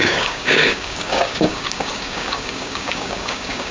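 Border Terrier licking at the air, her tongue and lips making short smacking sounds: two clearer bouts in the first second, a few small clicks around one and a half seconds in, then only faint ticks.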